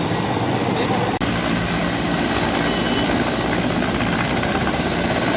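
Mi-17 military transport helicopter hovering, its rotor and turbines running with a steady, loud drone. The sound jumps briefly at an edit about a second in.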